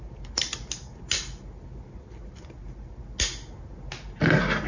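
Small clicks and taps of Glock 43X pistol parts being handled as the recoil spring is fitted into the slide: three separate sharp clicks, then a brief stretch of handling noise ending in a louder click near the end.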